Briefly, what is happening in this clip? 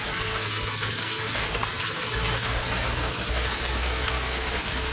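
Steady, even rushing hiss of a storm at sea, like heavy rain, holding one level throughout.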